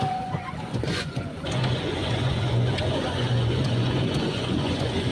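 Speedboat's Mercury outboard motor running steadily under load while towing a banana boat, with water rushing along the hull. The rushing hiss grows louder about one and a half seconds in.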